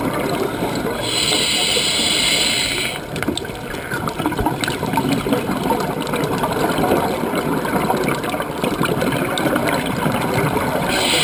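Scuba regulator breathing underwater: a hissing inhale about one and a half seconds in and another near the end, with bubbling and crackling of exhaled air in between.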